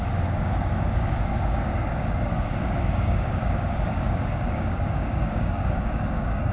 A combine harvester in the fields, harvesting the wheat.
Mont-Saint-Guibert, Belgium, 14 August